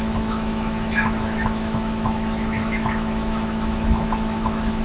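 Steady low electrical hum with faint hiss, with a few faint soft sounds over it.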